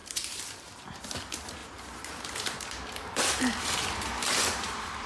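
Wrapping paper rustling and crinkling as a gift is unwrapped, with a sharp tearing rip about three seconds in and another about a second later.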